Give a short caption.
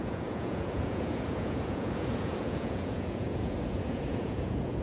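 Ocean surf washing steadily on a beach, with wind rumbling on the microphone.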